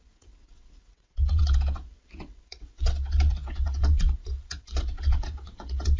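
Typing on a computer keyboard: a quick run of keystrokes starts about one and a half seconds in, pauses briefly, then goes on until just before the end.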